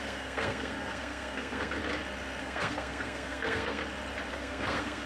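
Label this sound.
excavator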